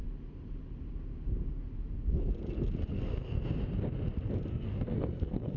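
Car driving slowly, recorded from on board: a low, uneven engine and road rumble with wind buffeting the microphone, growing louder about two seconds in.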